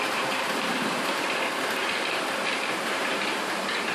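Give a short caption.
HO-scale model freight train rolling along the layout's track: a steady rushing hiss of small metal wheels on rail.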